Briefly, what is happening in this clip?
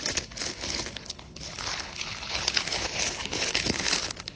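Thin paper food bag crinkling and rustling as hands open it and fold back the paper, with many quick crackles.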